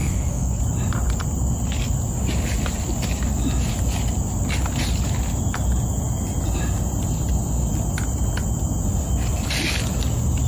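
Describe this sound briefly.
Steady high-pitched insect drone from the surrounding forest over a low rumble, with scattered clicks and rattles of a mountain bike rolling along a dirt trail.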